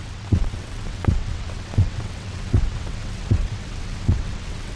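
Heartbeat thumping at a steady, regular rhythm of about 80 beats a minute over a steady low hum: the revived dog's heart keeping a normal rhythm on its own.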